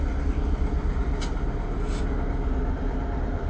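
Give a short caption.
Freight train passing close by, with a heavy low rumble.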